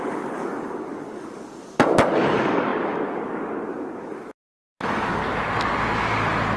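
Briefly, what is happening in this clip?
Firecrackers going off in quick pairs.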